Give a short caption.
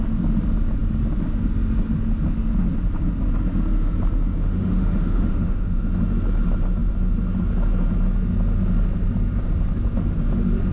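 ATV engine running steadily while the quad is ridden along, a constant low drone that holds its pitch, with wind noise on the microphone.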